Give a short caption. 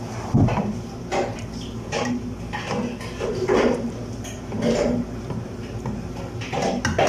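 Slotted spoon knocking and scraping against the side and bottom of a cooking pot while stirring rice into its liquid: a series of irregular clanks and scrapes.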